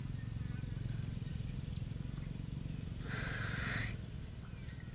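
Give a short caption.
Water buffalo wallowing in a muddy water-filled ditch: faint sloshing and trickling of water as it shifts.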